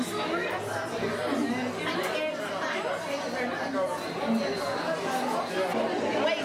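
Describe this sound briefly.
Crowd chatter in a hall: many people talking at once, no single voice standing out.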